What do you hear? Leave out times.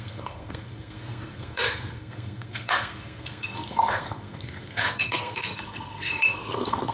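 Metal spoons clinking and scraping against a metal pan while food is scooped from it: irregular sharp clinks, a few ringing briefly.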